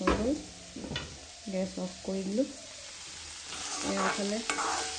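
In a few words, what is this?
stir-frying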